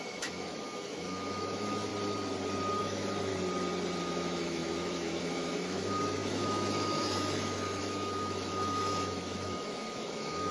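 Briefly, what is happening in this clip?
Kirby Heritage 2 upright vacuum running with a steady high motor whine while it is pushed back and forth over carpet, a deeper hum coming and going with the strokes.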